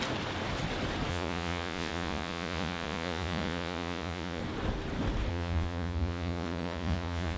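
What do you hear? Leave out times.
Wind blowing across the microphone.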